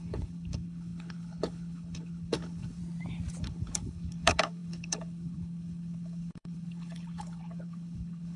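A steady low mechanical hum aboard a small fishing boat, with wind rumbling on the microphone and scattered knocks and clicks from rod and hull as a striped bass is brought up and lifted over the side.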